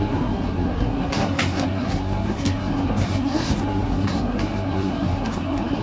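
Steady low machine hum, with a few faint, short clicks scattered through it.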